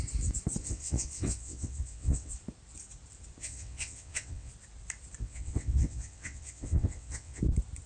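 Soft, irregular finger snaps and fingertip rubbing close to a lapel microphone, made as ASMR hand sounds, with the loudest click about seven and a half seconds in.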